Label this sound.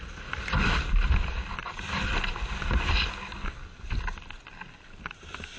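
leaves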